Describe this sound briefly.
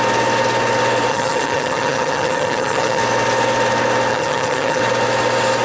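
8mm film projector running: a steady mechanical whir with a constant hum and a thin steady tone.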